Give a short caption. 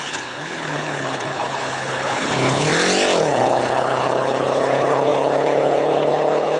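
Rally car engine at high revs, growing louder as it approaches.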